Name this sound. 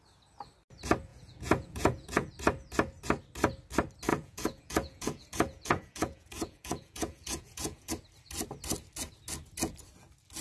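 food preparation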